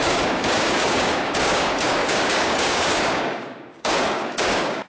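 Rapid, overlapping gunfire from several C8 5.56 mm carbines fired at once, a dense string of shots that thins out near the end, with a last couple of shots before it stops suddenly.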